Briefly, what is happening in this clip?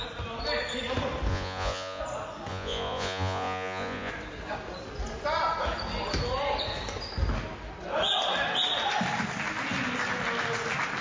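Floorball game in an indoor sports hall: players shouting, with the clack of sticks and the plastic ball on the hard floor.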